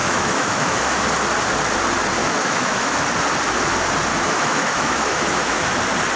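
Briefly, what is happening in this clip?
Rocky mountain stream rushing over boulders in shallow rapids: a steady, even rush of water.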